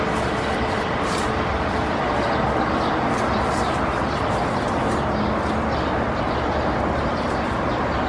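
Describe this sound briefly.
Dry leaves and twigs rustling and crackling in small irregular clicks as a North Island brown kiwi forages, probing the leaf litter with its bill, over a steady background rumble.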